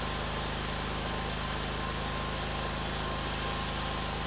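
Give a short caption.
Small engine of a Steel Green spreader-sprayer running at a steady speed, with a constant hum and no change in pitch.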